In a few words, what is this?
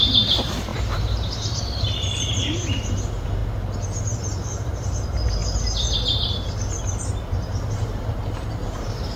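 bird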